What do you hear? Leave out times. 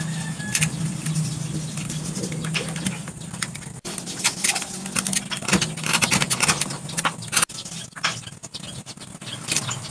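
Scattered small clicks and taps of a craft knife cutting through wooden popsicle sticks against a plywood board, over a faint steady low hum.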